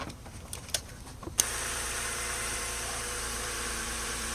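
A few light clicks of handling under the hood. Then, about one and a half seconds in, the 2008 BMW 328i's inline-six engine comes in idling steadily.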